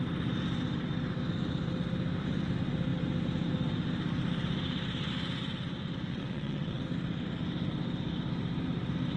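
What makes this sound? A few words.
farm machinery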